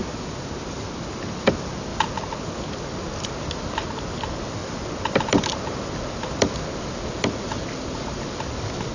in a march. tree cracking in wintery frost
Lithuania, January 2011